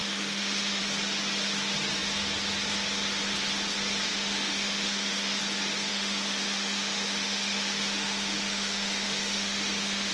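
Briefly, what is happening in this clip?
Hot fat sizzling and bubbling steadily in a frying pan on the hob, with a constant low hum underneath.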